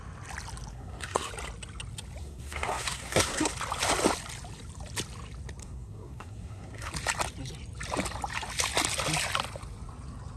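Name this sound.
water splashing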